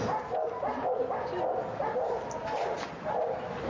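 A dog whining and yipping in a string of short, high calls, two or three a second.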